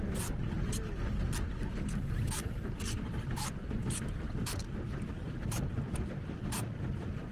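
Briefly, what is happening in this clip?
Pedal boat moving across choppy lake water, with a steady low rumble of wind on the microphone and water against the hull.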